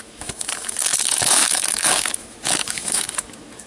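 A hockey card pack's wrapper being torn open and crumpled by hand: a loud crinkling stretch begins about a second in and lasts just over a second, then a shorter crinkle follows.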